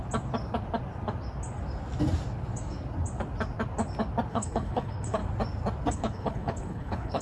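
Rhode Island Red hen clucking, a steady run of short clucks a few times a second.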